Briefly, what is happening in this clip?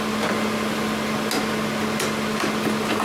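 Scattered clicks, taps and knocks of memory cards and metal chassis parts being handled and set down on a metal-topped table.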